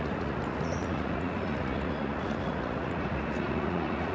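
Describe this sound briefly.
Steady outdoor background rumble with a low hum.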